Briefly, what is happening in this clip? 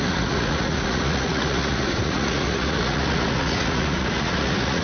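Metro-North M2 electric multiple-unit railcar running along straight track, heard from inside the lead car: a steady, loud running noise of wheels on rail, with a few faint high clicks.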